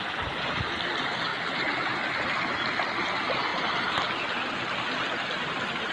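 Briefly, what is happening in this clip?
Shallow stream running over stones and gravel, a steady rushing ripple of water.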